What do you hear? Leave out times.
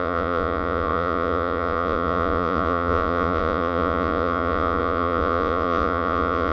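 Engine of a small road vehicle running at a steady, even drone as it travels along, with a low rumble underneath.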